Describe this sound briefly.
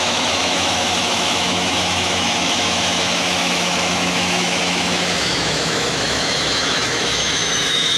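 Honeywell TPE331-12 turboprop on an Antonov An-2 being shut down.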